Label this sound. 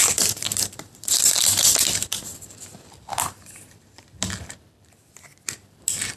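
plastic wrapper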